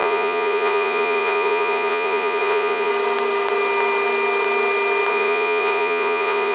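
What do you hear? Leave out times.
Steady in-flight cockpit noise of a Sikorsky S-64 Skycrane twin-turbine helicopter: a constant hum with fixed, high whine tones from the engines and drivetrain, not changing in pitch.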